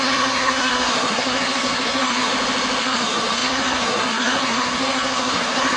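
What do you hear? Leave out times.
Hydraulic power unit of a semi-automatic rubber press running with a steady, even hum.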